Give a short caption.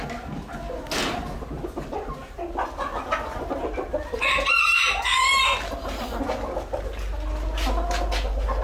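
Rooster crowing.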